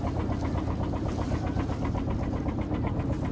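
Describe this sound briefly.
Small boat's engine running steadily under way, heard on board: a low drone with a fast, even knocking.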